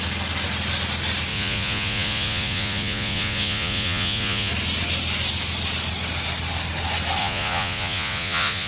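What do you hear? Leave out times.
High-pressure wet abrasive blasting: the water-and-grit jet from a Sandbot blaster's 6.5 mm nozzle hisses loudly and steadily over the constant low drone of an Atmos PDK 33 towable diesel air compressor running under load.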